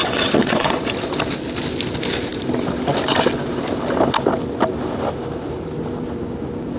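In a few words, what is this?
dry weeds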